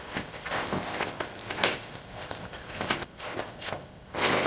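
Brown paper filter bag rustling and crinkling as it is worked down over a cloth filter sock by hand, with a louder stretch of rustling near the end.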